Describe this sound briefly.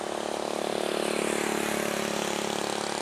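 Heavy trucks and other traffic passing on a highway.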